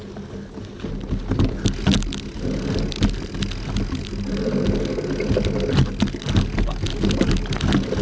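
Mountain bike rolling over a rocky trail: irregular knocks, clicks and rattles from the bike jolting over stones, over a steady rumble of tyre noise.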